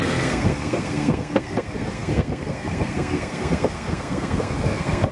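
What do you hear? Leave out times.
Motorboat engine running steadily at speed, with the rush of wind and churning water from the wake.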